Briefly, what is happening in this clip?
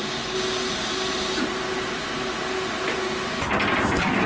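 Electric welding arc on steel.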